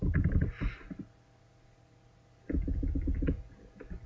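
Keystrokes on a computer keyboard in two short runs, with a faint steady electrical hum underneath.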